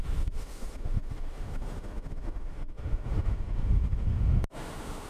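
Motor scooter riding across a wooden plank bridge: a loud, uneven low rumble that cuts off abruptly about four and a half seconds in.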